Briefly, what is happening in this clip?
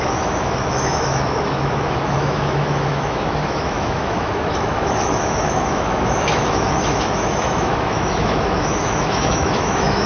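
Birds calling over and over in short, high chirps, above a steady outdoor background noise.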